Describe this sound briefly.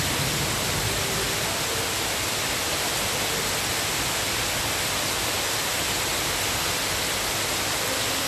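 Steady rain falling on garden foliage and paving, an even hiss that holds constant throughout.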